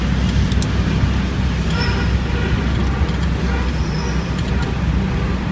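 Steady low rumble of road and engine noise inside a car's cabin, moving in city traffic.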